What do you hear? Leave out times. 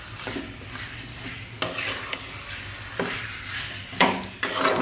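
A metal spatula scraping and knocking against a kadai as raw chicken pieces are stirred in hot oil, over a faint sizzle.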